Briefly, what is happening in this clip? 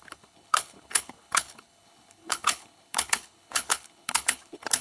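Plastic rocker switches of a battery-powered twin-panel LED light being flipped on and off with a finger.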